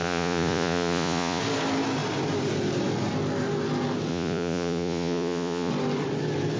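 Several dirt-track street stock race cars running at racing speed around the oval, their engine notes overlapping in a steady loud drone whose pitches drift up and down as the cars go through the turns.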